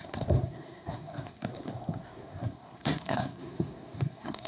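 A skinned hare carcass being handled on a wooden cutting board: irregular knocks against the board and rustling, with a heavier knock about half a second in and sharper clusters about three seconds in and again near the end.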